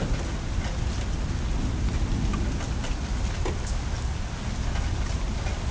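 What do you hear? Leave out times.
Steady rain falling, with sharp ticks of drops striking a hard surface, and low thunder rumbling.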